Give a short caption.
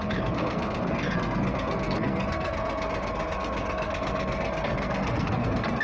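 Caterpillar D7H crawler bulldozer's diesel engine running with a steady whine as the machine drives down the ramps off a lowbed trailer.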